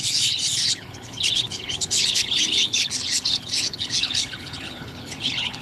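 A flock of caged budgerigars chattering: many rapid, overlapping chirps and squawks, with short lulls about a second in and again near the end.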